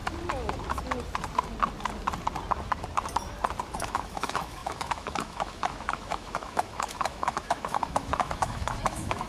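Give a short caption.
Hooves of Arabian racehorses clip-clopping on a paved walkway as the horses are walked, a steady, overlapping run of hoofbeats.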